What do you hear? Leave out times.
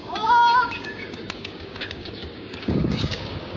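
Outdoor kickabout.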